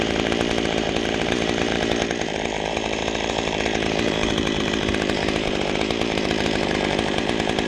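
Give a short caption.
Top-handle chainsaw running under load, cutting across an oak trunk.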